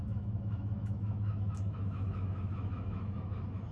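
Steady low engine drone, with a few faint high clicks.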